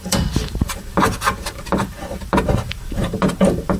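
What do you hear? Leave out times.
Screwdriver turning the adjustment screw on a sliding wardrobe door's bottom roller, giving a string of small irregular clicks and scrapes of metal on wood.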